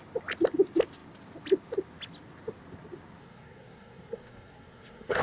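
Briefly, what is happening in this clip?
California quail feeding: a quick run of short, soft pecks and clucks.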